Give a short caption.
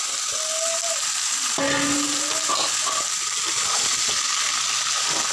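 Chopped bottle gourd sizzling in hot mustard oil in a kadai while a metal spatula stirs and scrapes through it, giving a steady frying hiss broken by frequent scraping clicks.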